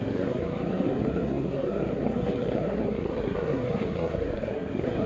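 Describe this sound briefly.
Motorcycle engine running as it is ridden over a rocky dirt track, its revs rising and falling with the throttle.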